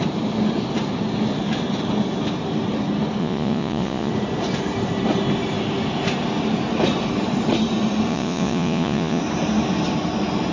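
Passenger train coach running along the track: a steady rumble of wheels on rails. About seven seconds in there are two sharp knocks less than a second apart.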